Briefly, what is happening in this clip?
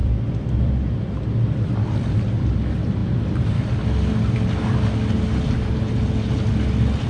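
Boat engines running.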